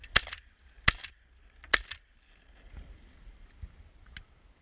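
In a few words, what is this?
shotgun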